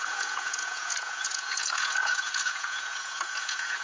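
Thick green masala sauce bubbling and spitting in a non-stick kadai over a low flame, a run of small irregular pops and crackles as it fries down until the oil separates to the surface. A faint steady high tone runs underneath.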